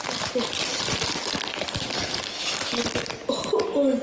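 Plastic candy bag of Trolli sour octopus gummies crinkling and crackling as it is handled and opened, with a dense run of quick crackles for about three seconds. A child's voice follows near the end.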